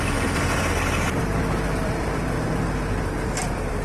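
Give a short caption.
A crane's engine running steadily.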